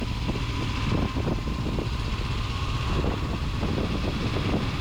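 Honda CB500X motorcycle's parallel-twin engine running steadily while riding, with wind rumble on the microphone.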